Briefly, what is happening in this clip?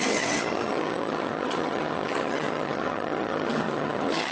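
Car assembly-line noise.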